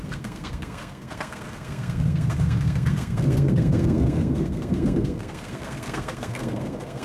workum, het zool: marina, berth h - the city, the country & me: marina, aboard a sailing yacht
thunderstorm, rain hits the tarp
the city, the country & me: june 28, 2011